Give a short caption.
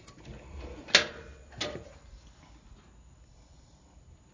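Metal compartment doors on a service truck's utility bed being handled: scattered clunks and latch clicks in several clusters as doors are opened and shut. A steady high insect chirring runs underneath.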